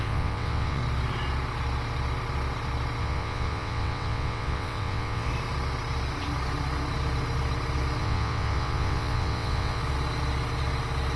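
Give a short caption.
Liebherr mobile crane's engine running steadily while hoisting a load.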